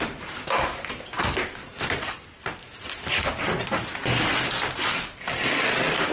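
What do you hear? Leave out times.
Irregular wooden knocks and clatter of lumber and tools being handled on a plywood subfloor.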